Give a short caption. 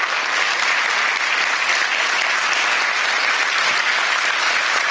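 A large seated audience applauding, a dense, steady clatter of many hands that goes on without a break.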